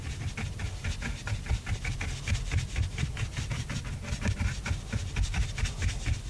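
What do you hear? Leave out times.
Paintbrush dabbing thick gouache onto cardboard.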